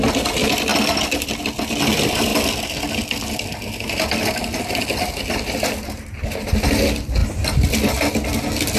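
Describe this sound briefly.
Dry twigs and branches burning in a small open fire, crackling and popping in dense, irregular snaps.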